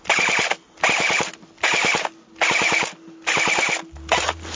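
Airsoft AK electric gun, a BO Dynamics AK Patriot blowback, firing five short full-auto bursts in even succession. Each burst is about half a second of rapid clicks, with a steady low tone underneath.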